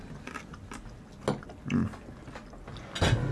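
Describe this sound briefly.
A man chewing a bite of steak close to the microphone.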